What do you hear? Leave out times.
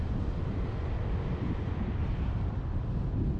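Motorbike engine running while riding along a road, with wind noise on the microphone.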